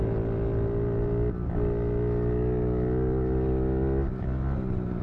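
Honda CRF50 pit bike's 49cc single-cylinder four-stroke engine running under throttle as the bike is ridden. The engine note briefly dips and picks up again twice, about one and a half seconds in and again a little past four seconds.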